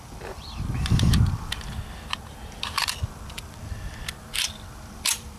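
Metallic clicks and clacks of a CZ 52 pistol being handled and loaded: the magazine going in and the slide being worked, about ten short clicks spread over a few seconds. A brief low rumble about a second in.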